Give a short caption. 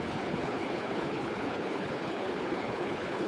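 Shallow stream running over small cascades and riffles: a steady rush of water.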